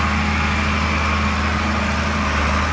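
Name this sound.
tractor engine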